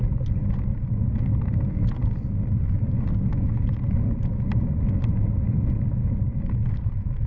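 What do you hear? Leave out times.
Wind buffeting the microphone of a mountain biker's action camera while riding, a loud low rumble.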